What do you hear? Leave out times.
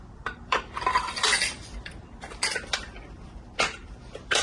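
Hands handling hard machine parts: an irregular string of clicks, knocks and light rattles.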